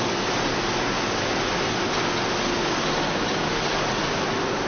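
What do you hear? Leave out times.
Steady rumble and hum of the car ferry Koningin Beatrix's engines and propulsion as it manoeuvres into its berth, with wind and water noise on deck.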